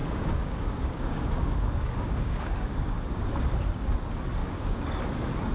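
Sunseeker motor yacht under way at speed: the steady rush of its bow wave and wake with a low rumble, and wind buffeting the microphone.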